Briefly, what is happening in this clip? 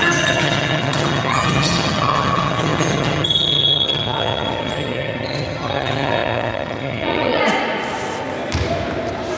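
A basketball bouncing repeatedly on a hardwood court, echoing in a large sports hall, with voices calling out over it.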